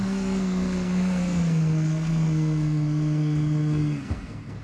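Jeep Wrangler engine running hard at steady high revs as it drives up a muddy rut; the pitch drops a step partway through, and the revs fall off sharply about four seconds in.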